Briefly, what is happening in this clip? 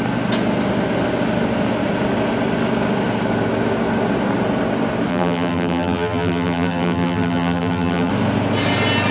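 Sachman bed milling machine running its vertical feed, the spindle head travelling slowly on its power feed with a steady motor-and-gearbox drone.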